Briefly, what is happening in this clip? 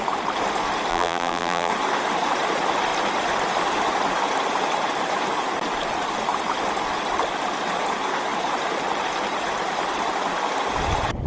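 Small stream rushing steadily over a shallow, rocky riffle.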